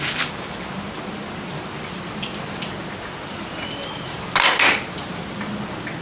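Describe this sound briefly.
Scattered knocks and clatter from a small wooden catapult being handled on concrete.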